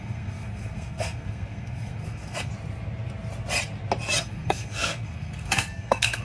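Chinese cleaver cutting beef into thin strips on a plastic cutting board: irregular knife strokes and scrapes, coming quickest about three and a half seconds in and again near the end, when the blade scrapes the meat up off the board. A steady low hum runs underneath.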